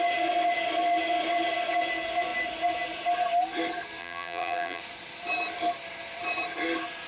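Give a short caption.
A 6040 CNC router spindle whines steadily while a small end mill cuts an aluminium plate, with irregular scraping and ticking from the cut.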